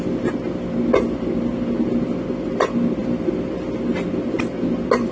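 Whole eggplant having holes poked in its skin by gloved hands: a few sharp clicks spaced irregularly, the loudest about one and five seconds in, over a steady low hum.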